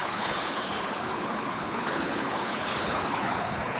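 Wind blowing across the microphone: a steady rushing noise.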